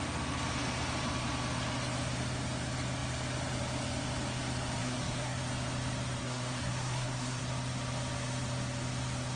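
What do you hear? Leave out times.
Massey Ferguson 385's four-cylinder diesel engine and the PTO-driven wheat straw chopper it powers, running steadily together as straw is chopped and blown into the trailer. A loud, even drone with a strong low hum.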